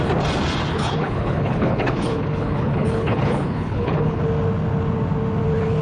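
Hitachi Zaxis 210F amphibious excavator's diesel engine running steadily under load with a steady whine, and scattered knocks and scrapes in the first few seconds as the bucket digs into mud and roots.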